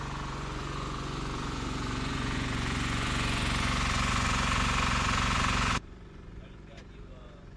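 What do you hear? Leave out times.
A portable fuel pump's engine running steadily.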